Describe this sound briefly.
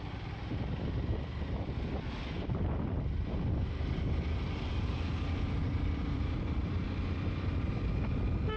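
Riding on a motorcycle: a steady rush of wind and engine noise, with short horn honks.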